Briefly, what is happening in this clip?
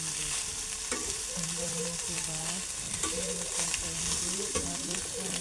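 Metal spatula stirring and scraping boiled chicken and potato mash in a black metal kadhai over a gas flame, with a steady sizzle of frying and scattered clicks of the spatula against the pan.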